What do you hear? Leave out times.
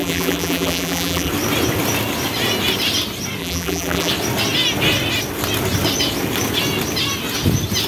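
A flock of zebra finches fluttering about and calling with many short chirps, scattered all through, as they are chased for catching.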